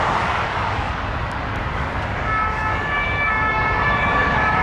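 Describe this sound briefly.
Road traffic.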